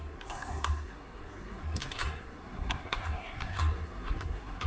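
Typing on a computer keyboard: an irregular run of key clicks as text is deleted and a new word typed in.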